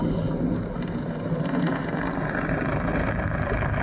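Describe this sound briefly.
Underwater ambient noise picked up by a camera in a dive housing.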